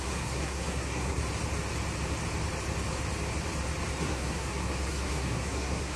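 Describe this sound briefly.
Heavy engine of pipeline construction equipment running steadily at an unchanging speed.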